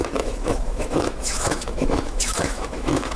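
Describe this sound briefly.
Close-up chewing of ice.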